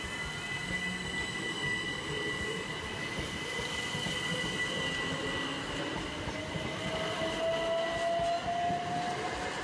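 Southern Class 377 Electrostar electric multiple unit passing close by, with steady wheel-on-rail running noise and a whine that rises in pitch over the second half. It fades near the end as the last coach goes by.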